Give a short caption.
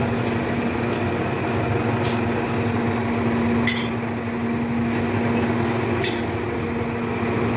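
A steady machine drone with a constant low hum, broken by a few sharp metallic clinks.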